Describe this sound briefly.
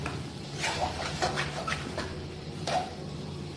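A spoon scraping and knocking against a black iron kadai as chicken pieces are stirred and bhuna-fried in thick masala. The strokes come in irregular clusters over a steady low hum.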